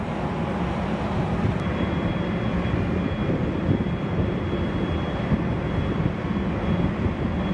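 Steady low rumble of a harbor tug's diesel engines running, with a faint thin high whine that comes in about two seconds in.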